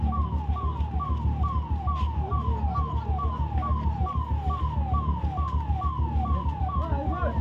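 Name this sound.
siren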